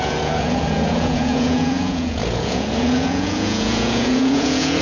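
Race trucks' engines revving hard, the pitch sweeping up repeatedly, with the longest and loudest rise near the end.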